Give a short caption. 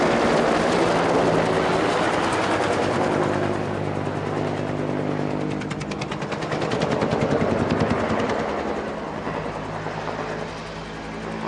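AH-1S Cobra attack helicopter flying display manoeuvres, its two-bladed main rotor and engine running loud.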